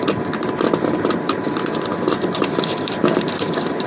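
Light, irregular clicks and scrapes of a small screwdriver working screws out of a mini projector's plastic optics housing, several clicks a second.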